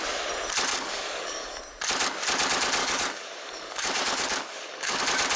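M60 belt-fed machine gun in 7.62×51 mm firing a string of short bursts of automatic fire, with brief pauses between the bursts.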